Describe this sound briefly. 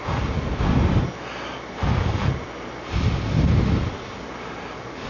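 Breath blown in five separate puffs into an Arcano ARC-MICAM shotgun microphone covered by a furry dead-cat windscreen, simulating strong wind.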